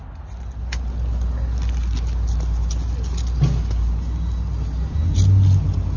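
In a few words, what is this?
dog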